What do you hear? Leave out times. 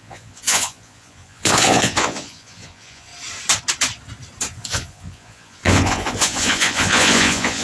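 Suede lining being handled and trimmed with a utility knife on a plywood bench: scattered rustles, scrapes and knocks between quiet stretches.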